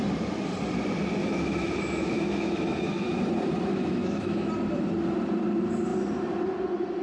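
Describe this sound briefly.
London Underground Jubilee line 1996 Stock train pulling out of the station.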